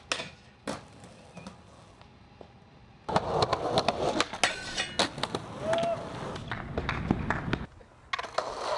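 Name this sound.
skateboard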